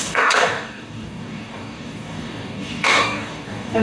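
A few sharp knocks of kitchen items being handled and set down on a counter: three in quick succession at the start, then one more about three seconds in, with quiet between.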